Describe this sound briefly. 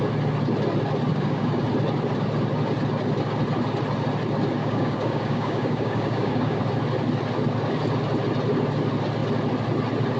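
Steady drone of a Freightliner Coronado SD122 semi truck's Detroit DD15 inline-six diesel running, a low even hum with no change in pitch.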